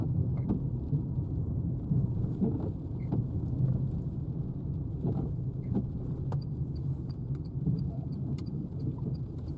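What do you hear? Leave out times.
Inside the cabin of a Renault Zoe electric car driving in heavy rain: steady tyre and road rumble, with rain hitting the windscreen and body in scattered ticks.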